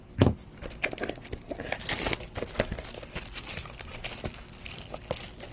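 Clear plastic shrink wrap being torn and crinkled off a trading-card box, with irregular crackling throughout and a thump about half a second in.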